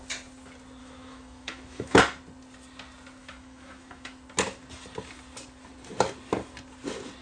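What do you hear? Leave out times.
Scattered knocks and clicks from tools and parts being handled on a workbench.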